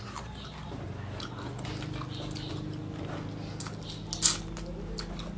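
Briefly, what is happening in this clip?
Chewing and crunching of cooked rhino beetles, with a few sharp cracks of the hard shells.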